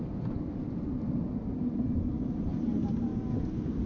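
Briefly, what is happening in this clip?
Airliner cabin background noise: a steady low rumble from the aircraft's air system mixed with the murmur of passengers' voices and movement in the aisle.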